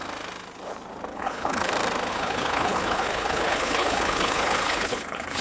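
Car engine idling with the bonnet open, a steady hum that grows louder about two seconds in; its deepest part drops away about five seconds in, followed by a few light knocks near the end.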